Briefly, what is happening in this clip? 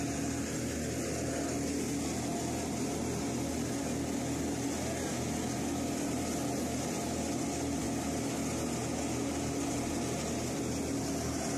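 Wheat threshing machinery running: a steady engine drone with a low hum.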